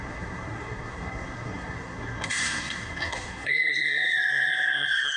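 A few clicks as the manual call point is pressed, then about two-thirds of the way through a fire alarm strobe sounder suddenly starts a loud siren, one tone slowly sliding down in pitch. The call point has set off the alarm on the loop.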